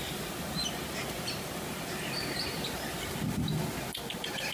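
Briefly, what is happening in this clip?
White-throated magpie-jays calling.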